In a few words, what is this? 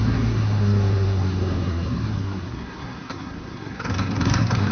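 tractor engine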